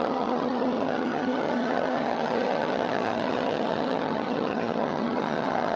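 A large group of voices reciting a Quran verse together in unison, blending into one continuous sound with no pauses.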